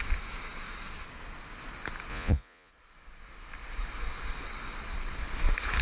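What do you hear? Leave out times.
Heavy whitewater of a steep river rapid rushing and churning close around a kayak.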